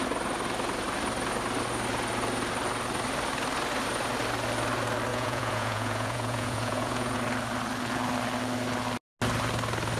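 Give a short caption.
Medical helicopter's turbine engines and rotors running loud and steady as it hovers low and sets down on a helipad.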